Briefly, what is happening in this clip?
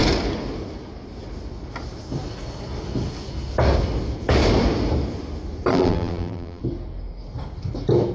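Hammer blows on the collision-damaged rear body metal of a Hyundai Sonata being straightened: some twenty sharp metallic strikes at uneven intervals, each ringing briefly.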